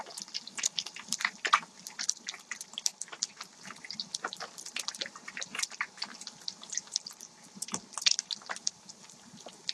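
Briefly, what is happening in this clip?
A raw egg deep-frying in hot oil in a frying pan.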